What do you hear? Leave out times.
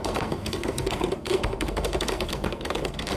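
Continuous fast typing on a full-size mechanical keyboard with low-noise (silent) red linear switches: a dense, unbroken stream of key strokes. The keys are struck fairly hard and bounced off.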